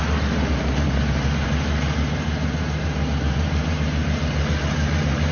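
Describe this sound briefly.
Kubota SR40 mini combine harvester running steadily as it harvests rice, a continuous engine drone.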